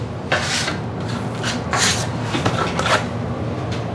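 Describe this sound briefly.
A broad filling knife scraping and spreading wet filler across a plasterboard ceiling in repeated, irregular strokes while a coat of filler is laid over a repaired paper-tape joint. Some strokes carry a thin squeak from the blade.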